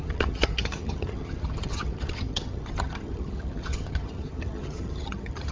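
A small cardboard product box and its packaging being opened and handled by hand: scattered light clicks and taps, then a louder stretch of rustling and crinkling a little over a second before the end.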